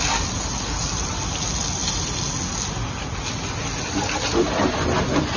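Steady rush of running or spraying water, with a low rumble underneath.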